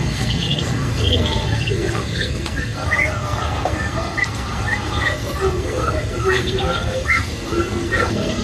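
Ducklings peeping: a steady string of short, high, arched peeps at a few per second. A brief rush of noise, the loudest moment, comes near the end.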